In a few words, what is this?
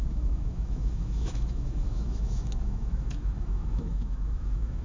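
car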